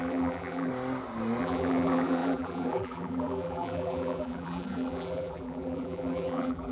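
BMW drift car's engine held at high revs through a drift. The note dips briefly and climbs back again several times as the throttle is worked, over the noise of tyres sliding on the tarmac.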